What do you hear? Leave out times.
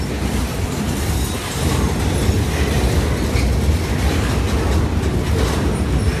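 A Norfolk Southern freight train's open-top freight cars rolling steadily past at close range. There is a loud, even low rumble from the wheels on the rails, with frequent wheel clicks.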